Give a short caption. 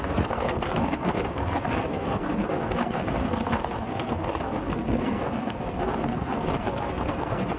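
Steady wind buffeting the microphone over the rumble of a moving vehicle on a rough road.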